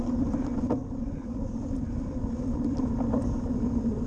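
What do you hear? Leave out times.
Wind buffeting the microphone of a camera on a cyclocross bike ridden at about 20 km/h, with tyre rumble over sand and grass and scattered knocks as the bike hits bumps.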